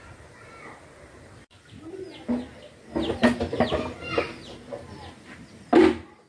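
Animal calls: a run of short calls with quick falling pitches, then three loud, sharp calls about half a second apart near the end.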